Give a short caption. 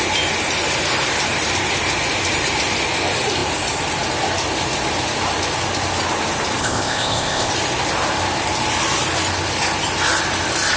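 A belt-driven metal-spinning lathe, run by an electric motor, works an aluminium disc into a cooking pot under a hand-held lever tool.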